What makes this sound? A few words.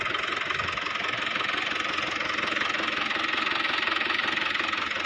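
tractor engine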